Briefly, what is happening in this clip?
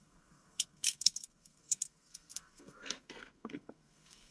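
Plastic packaging being handled: rustling and crinkling in stretches, with scattered sharp clicks and knocks.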